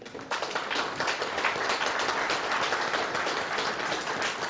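Audience applauding: many people clapping together, starting about half a second in and going on steadily.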